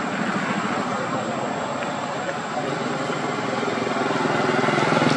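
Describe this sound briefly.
Outdoor background of indistinct people's voices over steady traffic noise.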